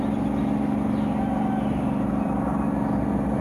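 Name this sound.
motor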